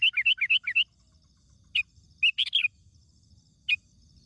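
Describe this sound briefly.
Sooty-headed bulbul singing.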